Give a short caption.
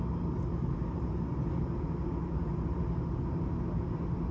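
Steady in-cabin drone of a Boeing 737-900ER airliner in flight during descent: engine and rushing airflow noise with a low rumble and a few constant hums.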